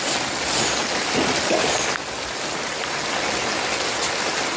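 Steady rain falling, an even hiss of raindrops on the surroundings, with a few faint taps about two seconds in.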